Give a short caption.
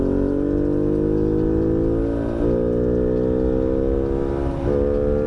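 Honda Wave underbone motorcycle with a '54' big-bore engine build, heard from the rider's seat under hard acceleration.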